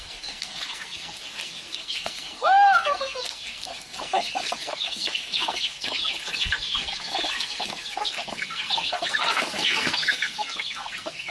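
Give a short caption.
A flock of chickens clucking as they crowd round scattered feed, a steady patter of short clucks.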